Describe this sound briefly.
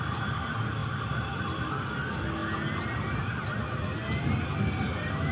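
Police escort sirens wailing, several at once with overlapping rising and falling tones, over the steady engine and road rumble of a motorcycle convoy.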